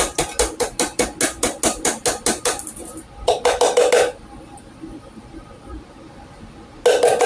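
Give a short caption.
An opened tin can of condensed chicken noodle soup shaken and knocked while held open end down over a metal saucepan to get the thick soup out.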